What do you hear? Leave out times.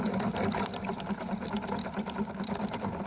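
Hobie fishing kayak under way: steady rush of water along the hull with a low hum.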